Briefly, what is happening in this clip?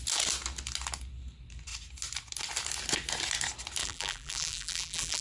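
Foil wrapper of a Pokémon TCG booster pack being torn open and crinkled.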